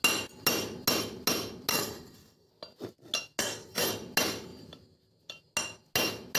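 Hammer striking a steel drift to drive a tight-fitting new valve guide into a cylinder head. Sharp, ringing metal-on-metal blows come in groups: five quick ones, a few light taps, then two more runs of three or four.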